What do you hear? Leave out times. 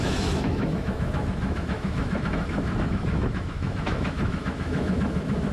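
BR Standard Class 5 4-6-0 steam locomotive No. 73156 working, heard from its cab.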